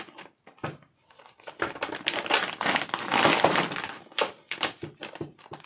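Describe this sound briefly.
Plastic vacuum-sealer bag crinkling as it is handled and fed into a Silvercrest vacuum sealer.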